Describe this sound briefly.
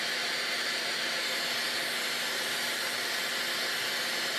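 Vacuum cleaner running steadily, a loud rush of air over a motor hum, as it suctions dust from a vacuum brush head.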